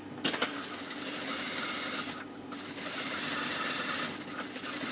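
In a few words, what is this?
sewing machine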